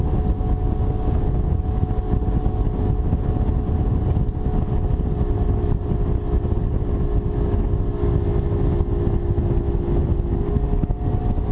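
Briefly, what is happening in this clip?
Skeeter ZX225 bass boat's outboard motor running steadily under way, a continuous drone whose pitch drifts slightly a few times, over a heavy low rush of wind and water.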